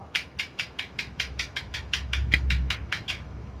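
Rapid series of light clicks, about six or seven a second, stopping a little after three seconds in.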